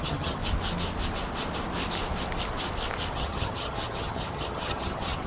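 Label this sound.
hand saw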